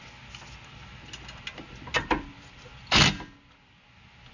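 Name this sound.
bird, hand tools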